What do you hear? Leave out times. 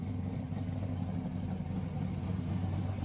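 Big-block Chevy V8 of a drag-racing Chevelle station wagon idling.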